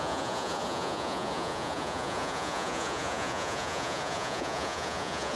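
Small sea waves breaking and washing over flat rocks at the water's edge: a steady rush of surf.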